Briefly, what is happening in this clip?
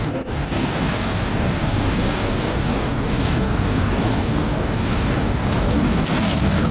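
Snowy city street at night: steady low traffic rumble.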